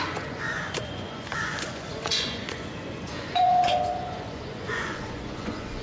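Footsteps of heeled shoes climbing stone steps, then a doorbell rings once about three seconds in: a single clear tone that fades away over about a second.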